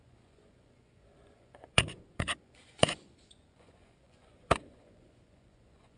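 Sharp metallic clanks and clinks from handling rear brake caliper parts and tools: four quick knocks in about a second, starting about one and a half seconds in, and one more about four and a half seconds in.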